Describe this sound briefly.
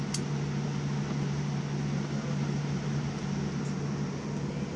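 Steady cabin drone of a jet airliner taxiing, with a constant low hum from its engines running at low power, heard from inside the cabin.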